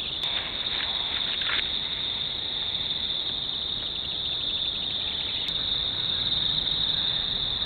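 Steady high insect chirring, like a cricket chorus, picked up by a trail camera's microphone and running on unbroken through the joins between clips.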